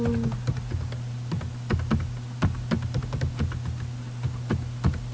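Typing on a computer keyboard: a run of irregular key clicks as a web address is entered.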